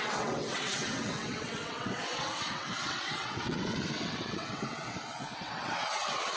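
Fighter jet's engine noise as it flies past overhead: a continuous rushing noise with slowly sweeping changes in pitch, quieter through the middle and louder again about six seconds in.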